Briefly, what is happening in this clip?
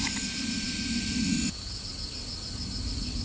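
Insects chirping in a fast, even pulsing rhythm.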